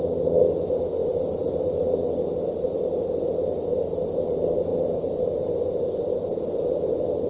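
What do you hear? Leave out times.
Steady static-like hiss and low rumble from the osprey nest camera's live microphone, with no distinct bird calls or other events.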